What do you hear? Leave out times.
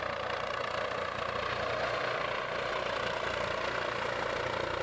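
Airbus EC155 twin-turbine police helicopter hovering, its rotor and turbines giving a steady, even noise.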